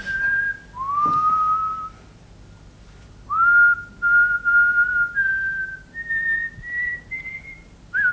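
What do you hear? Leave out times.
A man whistling a slow tune through pursed lips: single clear notes, some held and some sliding up into pitch, in short phrases with brief pauses between them.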